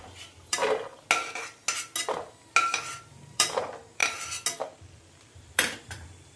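A steel spoon knocking and scraping against a stainless steel kadhai and a steel plate while roasted cashews are scooped out of hot ghee. About ten sharp metallic clinks, some with a brief ring.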